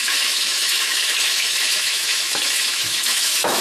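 Julienned onion sizzling in hot olive oil in a pot as it goes in and is stirred with a spatula, with a few light clicks and one sharp knock about three and a half seconds in.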